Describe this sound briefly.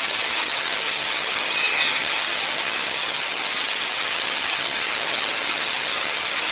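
Heavy rain falling steadily, an even hiss.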